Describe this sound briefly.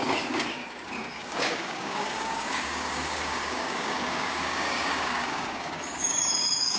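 Autocar ACX garbage truck with an Amrep automated side-loader at work.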